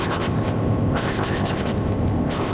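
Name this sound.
marker pen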